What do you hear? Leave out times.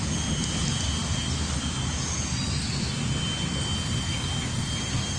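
Pond-side ambience: insects calling in thin, steady high tones that come and go, over a low steady rumble.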